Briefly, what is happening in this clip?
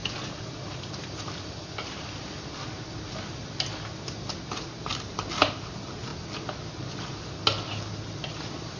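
Spatula scraping and clacking against a wok while stir-frying a large batch of instant noodles with vegetables: irregular clicks and scrapes over a steady hiss.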